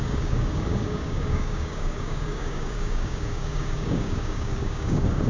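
Wind buffeting an action camera's microphone while riding a bicycle along a paved path: a steady low rumble and rush, with two stronger gusts near the end.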